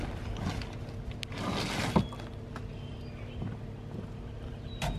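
Plastic tarp rustling as it is pulled back off stacked split firewood, with a sharp knock of wood on wood about two seconds in and footsteps on leaf litter. A faint steady hum runs underneath.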